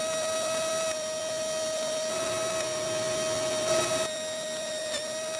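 Small electric motor of a homemade miniature rice-husking machine running at a steady, high-pitched whine, with a couple of light clicks.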